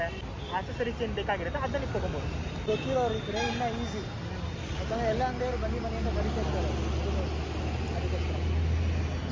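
Busy city street traffic: motorbikes and cars passing, with people talking close by. A heavy vehicle's low engine rumble grows strong over the last few seconds.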